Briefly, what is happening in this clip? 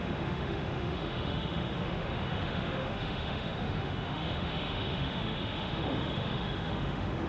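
Jet engines of a Boeing 787-8 airliner at taxi power, heard from far off: a steady whine over a low rumble.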